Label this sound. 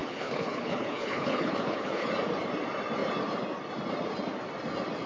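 freight train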